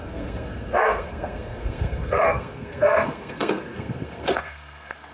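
A dog barking repeatedly, short single barks about once a second.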